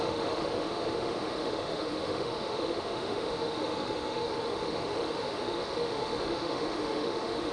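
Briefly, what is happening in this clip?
Wieland FS-216 industrial wet-dry vacuum cleaner running steadily with a faint whine, its vacuum pump putting the drum under pressure so that the coolant is pushed back out through the return hose and pours into the machine's coolant tank.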